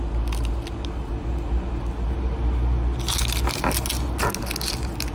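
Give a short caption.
Hands handling small hard parts: a few faint clicks.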